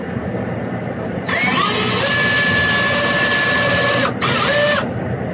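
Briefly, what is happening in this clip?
Cordless power drill boring a hole in a wooden board.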